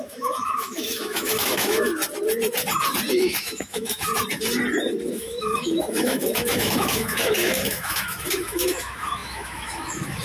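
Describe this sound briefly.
Fantail pigeons cooing over and over in low, repeated phrases.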